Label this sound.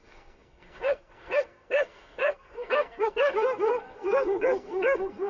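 dog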